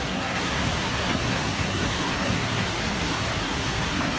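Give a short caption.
Water pouring over a concrete dam spillway: a steady, even rush of falling water.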